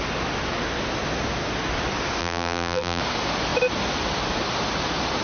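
Steady rushing noise of a waterfall, with two short faint beeps from a metal detector's speaker about two and a half and three and a half seconds in.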